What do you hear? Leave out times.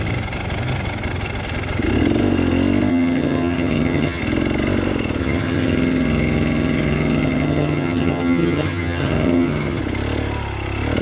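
Off-road dirt bike engine running while ridden over rough singletrack, revs rising and falling in repeated throttle bursts with lower-rev stretches between.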